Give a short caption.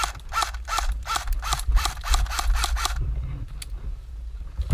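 Airsoft AK-style rifle firing.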